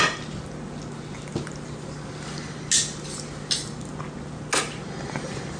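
A toddler eating macaroni by hand from a plastic bowl: a few brief, soft clicks and taps of fingers and food against the bowl and of her mouth while she eats, in a quiet room.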